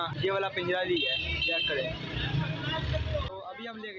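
A motor vehicle's engine running close by, a steady low rumble that cuts off suddenly about three and a half seconds in.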